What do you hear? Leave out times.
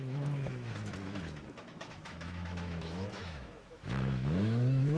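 Off-road rally buggy's engine revving hard on a dirt stage, its pitch climbing and dropping with each gear change.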